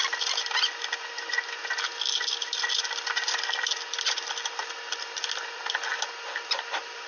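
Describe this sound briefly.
Hands fitting a red drive belt onto a chicken plucker's electric motor pulley: irregular light clicks, taps and rubbing of the belt against the pulley and the metal frame, over a faint steady tone.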